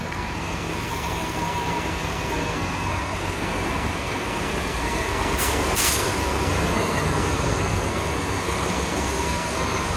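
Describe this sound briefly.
Low-floor transit bus engine idling at the curb, a steady low hum.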